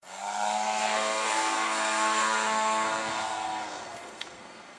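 Engine and propeller of an Extreme Flight Extra radio-controlled aerobatic plane in flight: a steady pitched drone that starts suddenly, then fades and drops slightly in pitch about four seconds in.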